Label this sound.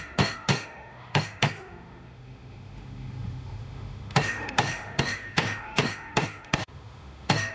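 knife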